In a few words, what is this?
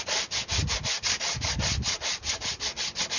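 sandpaper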